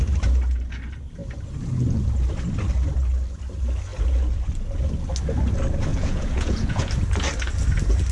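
Fishing boat at sea: a steady low rumble with wind buffeting the microphone and water washing against the hull.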